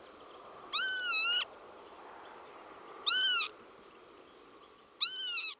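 Northern lapwing calling: three 'pee-wit' calls about two seconds apart, each bending up and back down in pitch, over a faint steady background hiss.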